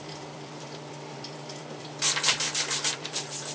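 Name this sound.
spray bottle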